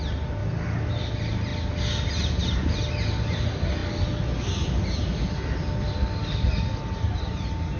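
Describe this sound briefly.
Birds calling outdoors: many short chirps throughout, with crows cawing among them, over a steady low rumble.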